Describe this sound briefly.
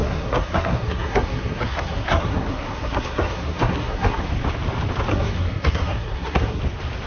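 Wind buffeting an action camera's microphone in a deep, steady rumble, over the rushing hiss of water under a windsurf board planing at speed, with many short splashes and slaps from spray and chop.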